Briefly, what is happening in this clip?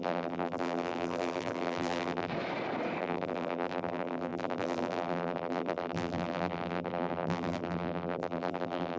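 Many fireworks going off across a city at once: a steady, dense din of bangs and crackles from rockets and firecrackers, with a few short whistles here and there.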